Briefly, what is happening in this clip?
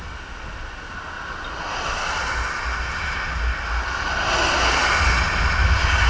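Wind buffeting the microphone, with traffic passing on a wet highway.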